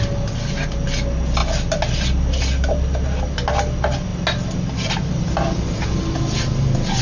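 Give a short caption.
Ground chilli spice paste being scraped out of a stainless steel bowl into a wok, with irregular scraping and sharp metal clinks and taps against the bowl. A low steady hum runs underneath.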